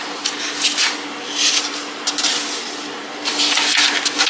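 Paper pages of a paperback book being turned and leafed through: a series of short, crisp rustles and flicks, the loudest bunched together near the end.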